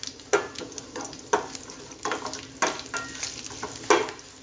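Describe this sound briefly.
A tempering of mustard seeds, green chillies, curry leaves and asafoetida sizzling in hot oil in a small stainless steel pan.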